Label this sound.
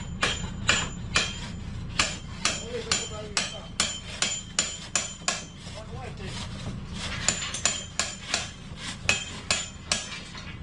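hammer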